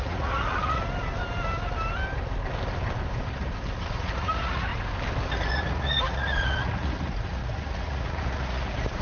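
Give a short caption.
Massey Ferguson 250's 2.5-litre three-cylinder diesel engine running steadily.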